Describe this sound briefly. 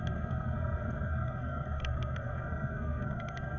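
Motorcycle engine running on the move.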